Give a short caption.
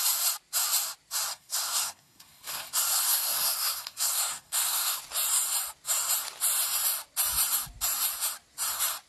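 Coucal chicks in the nest giving harsh, hissing begging calls.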